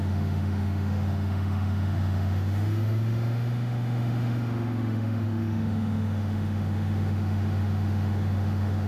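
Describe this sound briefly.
1979 Ford 800 grain truck's eight-cylinder gas engine idling steadily.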